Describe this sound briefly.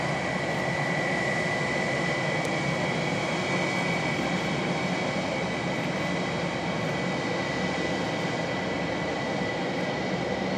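Airbus A319's IAE V2500 turbofan engines running at taxi power: a steady rushing noise with a high whine, slowly fading.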